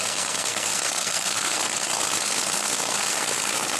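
Top Fuel dragster's supercharged nitromethane V8 running at idle: a loud, steady, rapid crackle.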